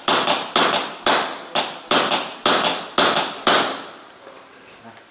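Hammer striking a pin punch to drive a frame pin out of a Walther PPQ M2 pistol during detailed disassembly: a run of sharp metallic strikes, about two a second, some doubled, stopping about three and a half seconds in.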